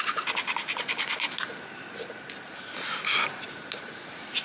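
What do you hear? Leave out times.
Stone being abraded by hand.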